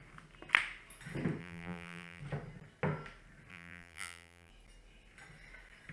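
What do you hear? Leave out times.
Stainless steel dog bowl clinking and knocking on the floor as a dog eats from it: a few sharp knocks, some with a short metallic ring.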